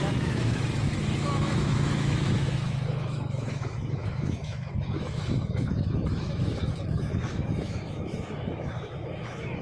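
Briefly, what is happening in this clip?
A motorcycle engine running at low speed as a motorcycle-sidecar tricycle wades through floodwater on a submerged road.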